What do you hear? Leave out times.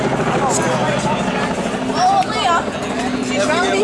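An engine running steadily, a low even hum, under scattered voices and chatter.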